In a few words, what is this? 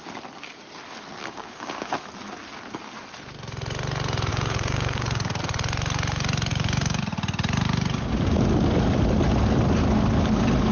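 go-kart engine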